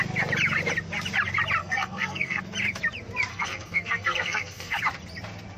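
A flock of 25-day-old white broiler chickens calling together: many short, high calls overlapping several times a second. A low steady hum sits beneath them.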